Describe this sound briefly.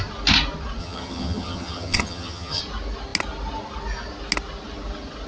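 Computer mouse clicking.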